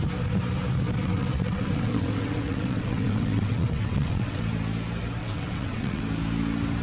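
A motor engine running steadily with a low, even hum.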